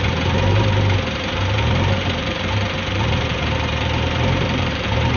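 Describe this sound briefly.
Heavy diesel engine running steadily.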